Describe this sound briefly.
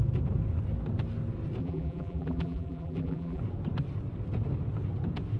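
Car driving on a snow-covered road, heard from inside the cabin: a steady low rumble of engine and tyres with a faint engine hum.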